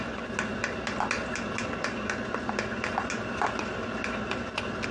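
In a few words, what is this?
stirring utensil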